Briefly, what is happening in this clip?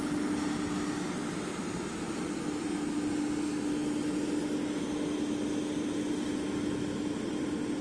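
JCB JS205 tracked excavator's diesel engine running steadily as it digs.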